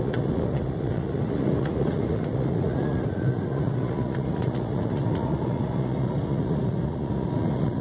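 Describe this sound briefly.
Airliner engines at takeoff power heard from inside the passenger cabin: a steady, dense rumble that holds through the takeoff roll and liftoff.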